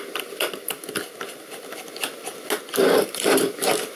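Small screwdriver working the front-plate screws of a Lomo LC-A camera: light metallic clicks and ticks of the blade in the screw heads, with two brief louder scuffs of handling about three seconds in.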